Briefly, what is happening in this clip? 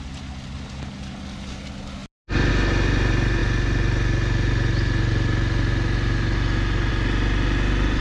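Honda CRF250L single-cylinder motorcycle engine running while being ridden.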